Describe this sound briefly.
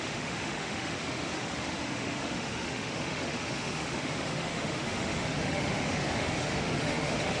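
Akyurek cotton seed pre-cleaner running with cotton seed passing through it.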